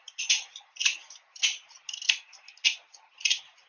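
Kitchen knife cutting into the tough, fibrous husk of a mango stone, prying it open along its looser side to reach the seed. Short, sharp crunching strokes come at a steady pace, nearly two a second.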